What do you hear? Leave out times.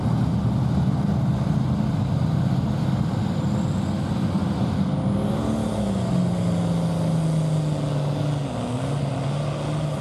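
Turbocharged diesel engines of 466-cubic-inch hot farm pulling tractors running at high revs, with a tractor under heavy load pulling the sled.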